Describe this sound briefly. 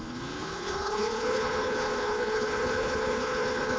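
Mini H quadcopter's four T-Motor 2206 brushless motors spinning Gemfan 5030 two-blade props.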